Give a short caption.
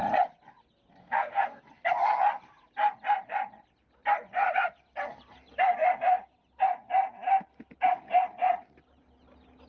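A dog barking over and over.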